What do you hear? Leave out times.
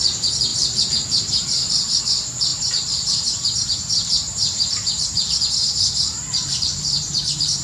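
Weaver birds chattering in a dense, continuous run of fast high twittering.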